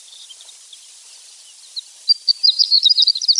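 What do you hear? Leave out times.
Horned lark (shore lark) calling: a few faint, thin high notes.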